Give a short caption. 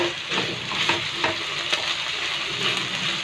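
Chicken and chopped banana blossom sizzling in a nonstick pan while a spatula stirs through them, giving frequent short scrapes and knocks over a steady frying hiss.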